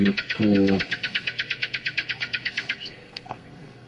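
A small bird sings one rapid trill of high, falling notes, about a dozen a second, lasting about three seconds.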